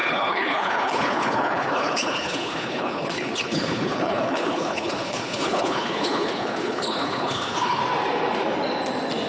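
Badminton play echoing in a large hall: sharp pops of rackets striking shuttlecocks and brief squeaks of court shoes on the wooden floor, over a background murmur of voices.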